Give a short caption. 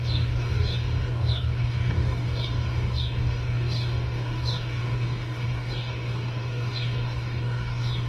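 Steady low machine hum.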